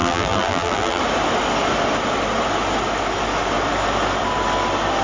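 Class 43 HST power car's diesel engine running steadily with a constant low hum.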